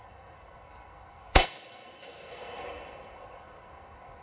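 One shot from a Type 99 Arisaka sniper rifle in 7.7x58mm Japanese, about one and a half seconds in, with a fainter drawn-out tail trailing off over the following second.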